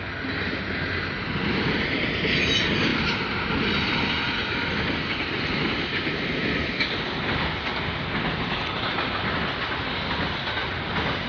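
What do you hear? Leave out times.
Freight train rolling past close by.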